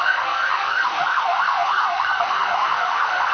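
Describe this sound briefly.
Several police sirens sounding at once to clear a crowd from the street.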